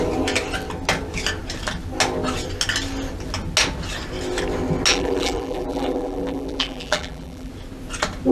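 Hand tools clicking and scraping irregularly in the spark plug tube of a Honda D16 engine while a stuck piece of rubber is fished out. Two sharp clicks, a little under 3.5 and about 4.5 seconds in, are the loudest.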